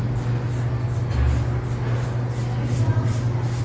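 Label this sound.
brush scrubbing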